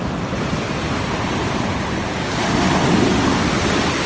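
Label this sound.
ocean surf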